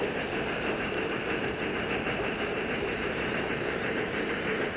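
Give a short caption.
Wheels of a model train car rolling along the track, heard close up from the camera car itself: a steady rolling rumble.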